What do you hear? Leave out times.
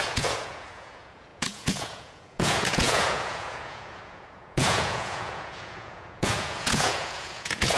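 Display fireworks shells firing and bursting in a steady sequence.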